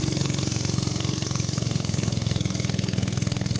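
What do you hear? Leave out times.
Small boat engine running steadily under way, driving a narrow longboat along a river, with a fast, even pulse.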